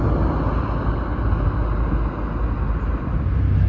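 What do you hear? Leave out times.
A road vehicle passing by.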